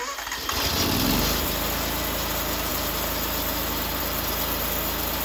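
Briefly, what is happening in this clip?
Mister Sawmill Model 26 bandsaw mill's engine being cranked and started: a brief burst of cranking.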